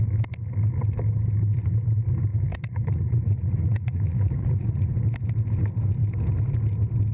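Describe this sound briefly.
Wind buffeting a camera microphone on a mountain bike in motion, a loud, steady low rumble.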